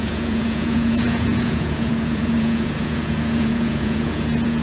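Steady crackling hiss of a stick-welding arc burning a 7018 electrode on the cap pass of steel pipe, over a steady low hum.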